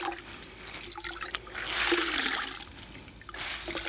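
A cloth soaked in a bucket of water mixed with tick repellent is squeezed and wrung out, the liquid splashing and trickling back into the plastic bucket in two surges, the first and louder about one and a half seconds in.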